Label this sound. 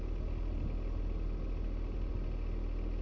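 tractor engine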